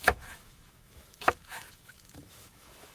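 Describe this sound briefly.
Food frying in a cast-iron skillet over a wood campfire.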